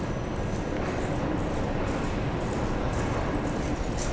Frankfurt Airport (FRA), Frankfurt am Main, Deutschland - Airport of the Birds, Terminal 1, Hall B
During the Corona times there is not much traffic at the airport. The birds took over. Sometimes a crew crosses the hall, some passengers wait to drop their baggage, sometimes even with children. Or disabled people in wheel chairs are waiting for help, some talk to him, some noises in the background.